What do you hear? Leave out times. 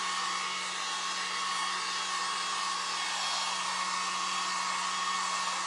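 Electric heat gun blowing steadily, a constant rush of air with a thin steady whine, drying wet acrylic paint.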